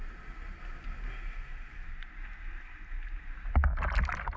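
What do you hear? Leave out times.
Stream water rushing and splashing into a pool in a rocky gorge.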